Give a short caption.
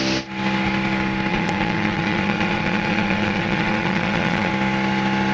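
Speedboat engine running steadily at speed, with the rush of water and wind against the hull.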